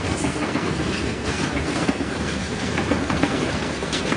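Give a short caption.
Freight train of covered hopper cars rolling past at speed: steel wheels running on the rails, steady throughout, with some clicking.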